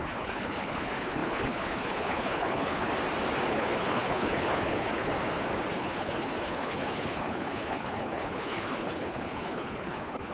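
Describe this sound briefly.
Sea surf.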